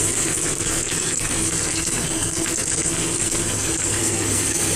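Sliced onions, green chillies and garlic sizzling in hot oil in a karai, a steady fizz with many small crackles and pops, over a faint steady low hum.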